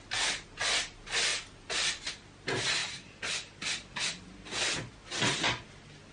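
A brush scrubbing across brick slips and their dried mortar joints in brisk diagonal strokes, about two a second, loosening bits of mortar stuck to the bricks. The strokes stop about five and a half seconds in.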